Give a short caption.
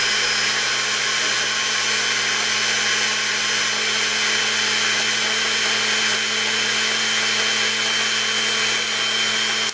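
Hamilton Beach countertop blender running steadily on its grate setting, blending banana into kale and coconut milk.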